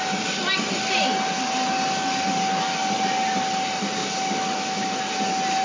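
Vacuum cleaner running steadily with a constant high whine, its hose nozzle being drawn through an Alaskan malamute's thick coat to suck out loose fur.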